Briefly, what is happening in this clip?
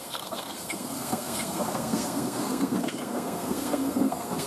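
S&DJR 7F 2-8-0 steam locomotive running light at low speed past, with steam hissing and its wheels and motion clanking.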